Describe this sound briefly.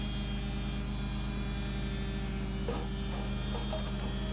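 Small gas engine of a hydraulic log splitter running steadily, with a whine over it that shifts pitch a few times as the splitter works.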